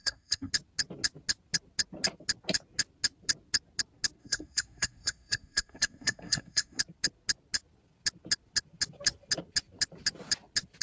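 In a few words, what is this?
ticking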